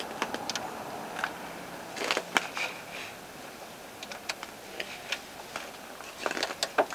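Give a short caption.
Ratchet with a 10 mm socket working the bolts of an engine's thermostat housing.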